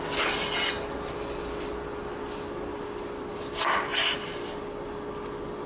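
Chef's knife slicing through tomatoes and knocking on a wooden cutting board: a few separate cuts, one about half a second in, two quick ones just after the middle and one near the end, over a faint steady hum.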